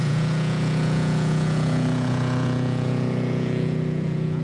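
Five-cylinder Valach R5-420 radial engine of a large-scale RC Pilatus SB-2 Pelican model running at takeoff power, holding one steady pitch during the takeoff roll.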